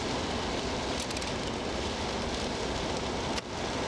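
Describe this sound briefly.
Steady rush of a moving car's tyres on a rain-soaked, flooded road, with rain, heard from inside the car.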